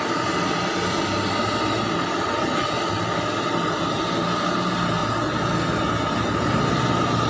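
Steady, loud roar of a gas burner firing under a large pot of chicken in spiced broth. Low humming tones come in about halfway and grow a little stronger near the end.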